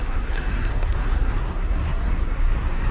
Binckhorst, Laak, The Netherlands - A flag pole squeaking
Traffic on a windy day, a chain slightly beating against an iron gate and a flag pole squeaking..
Binaural recording (dpa4060 into fostex FR2-LE).
Binckhorst Mapping Project.